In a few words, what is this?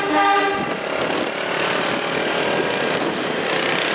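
train horn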